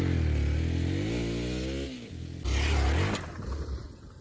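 Small KTM kids' motocross bike engine revving: the pitch dips and climbs over about two seconds, a second short burst of revs comes a little past the middle, then the engine drops back much quieter.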